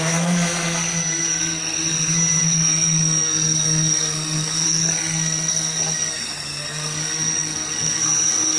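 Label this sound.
drone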